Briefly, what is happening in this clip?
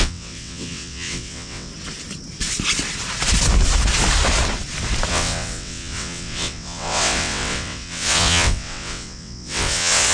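A folding camp mattress being set down and unfolded on a plastic tent groundsheet: rustling and crinkling of the plastic and fabric.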